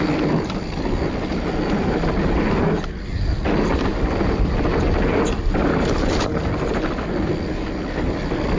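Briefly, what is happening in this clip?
Mountain bike riding down a dirt trail: knobby tyres rolling over packed dirt and leaves, the bike rattling over bumps, and wind on the microphone, with a few sharp knocks.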